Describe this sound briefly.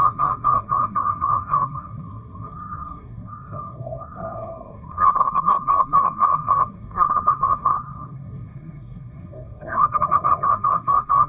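Zebra dove (perkutut) cooing in rapid trilled phrases.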